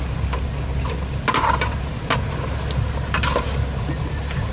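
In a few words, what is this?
insect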